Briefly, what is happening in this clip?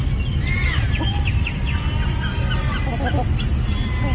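Birds calling: many short chirps and whistled notes, among them calls of the Australian wood ducks grazing in view, over a steady low rumble.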